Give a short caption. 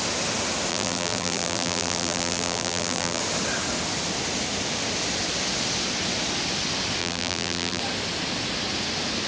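Steady rush of a shallow stream's water flowing over low stone weirs, with voices of people nearby.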